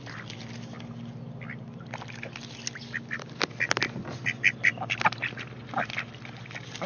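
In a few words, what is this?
duck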